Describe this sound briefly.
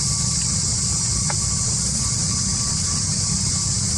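A steady, unbroken high-pitched insect drone, with a low rumble beneath it.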